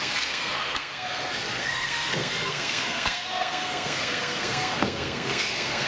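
Ice hockey play: a steady hiss of skates scraping on the ice, with sharp clacks of sticks and puck every second or so, under distant voices.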